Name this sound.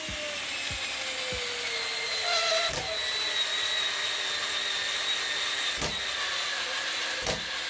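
cordless screwdriver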